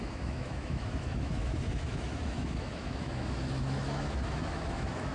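Wind buffeting the microphone in a gusty low rumble, with a faint low engine hum through the middle.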